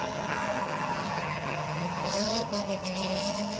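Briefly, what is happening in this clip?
Drift cars running hard: engines revving up and down in waves over the squeal and skid of sliding tyres.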